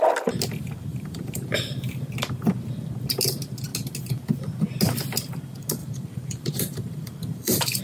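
Thick 6/3 NM electrical cable being stripped by hand, a utility knife working through its outer plastic jacket and the conductors pulled free: faint scratching with scattered small clicks and rustles, the sharpest click about seven seconds in. A low steady hum lies underneath.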